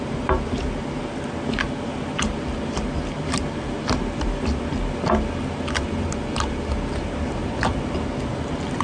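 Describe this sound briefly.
Homemade borax slime being kneaded and squeezed by hand in a ceramic bowl, making short, irregularly spaced wet clicks and small pops, a couple of dozen in all, with little in between.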